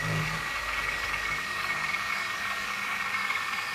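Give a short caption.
High-pitched electric whine from the walking cube's motor running off an 8.4 V bench supply: two steady tones that slowly sink in pitch over a faint hiss.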